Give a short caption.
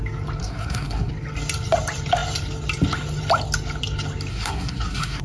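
Silicone spatula stirring a thin milk and egg-yolk mixture in a saucepan.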